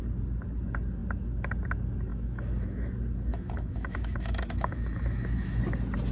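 Steady low hum with scattered light clicks and taps, and a quick cluster of clicks about four and a half seconds in.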